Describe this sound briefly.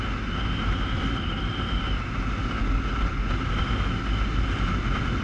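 Motorcycle riding at speed in traffic: steady engine noise and heavy wind rumble on the microphone. Bursts of rapid, even high ticking come and go several times.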